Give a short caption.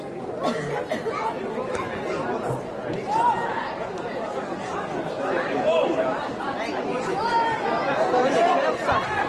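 Many voices chattering at once, a steady babble of overlapping talk.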